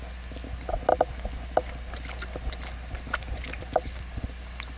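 Chewing a mouthful of soft bread, heard as scattered short mouth clicks and smacks, a double one about a second in and a sharper one near the end.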